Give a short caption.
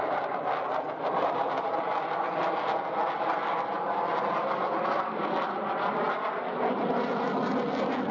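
An F-4EJ Kai Phantom II flying a display pass on its two J79 turbojets: a loud, steady jet noise whose tone sweeps up and down as the jet goes by.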